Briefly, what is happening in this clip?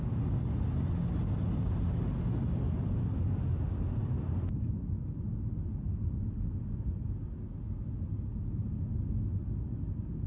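Steady low rumble of a moving vehicle.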